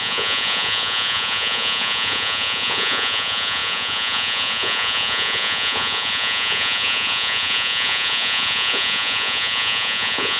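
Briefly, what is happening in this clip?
Chicken pieces sizzling in hot oil in a steel frying pan, a steady hiss, with a few light clicks and scrapes of a metal spoon stirring them.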